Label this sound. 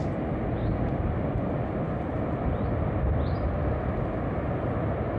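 ocean surf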